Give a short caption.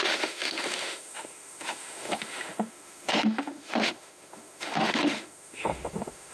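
Footsteps crunching over dry brush and gravel, in uneven steps with short scrapes.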